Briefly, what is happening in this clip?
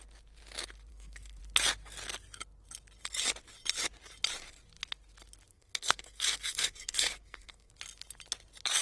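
A digging tool scraping and scooping into soil with stones in it, in repeated short strokes at irregular intervals, sometimes in quick clusters.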